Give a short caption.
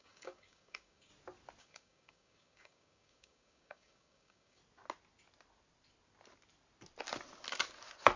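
Plastic snack packaging crinkling in several bursts as snacks and a drink carton are handled and set down on a table, with a few sharp knocks.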